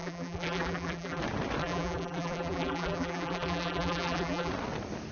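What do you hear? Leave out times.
Wind buffeting the microphone on a ferry's open deck over the rush of the hull's wash foaming along the ship's side.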